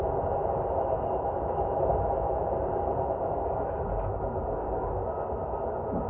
In-Route, Texas Eagle, TX, USA - Texas Eagle Amtrak, Contact Mics on Window
Recorded with a pair of JrF contact mics and a Marantz PMD661.